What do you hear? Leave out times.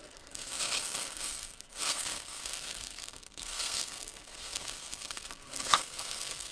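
Honeycomb being squeezed by hand in a plastic glove over a metal mesh strainer: the wax comb crushes and the glove crinkles in irregular bursts.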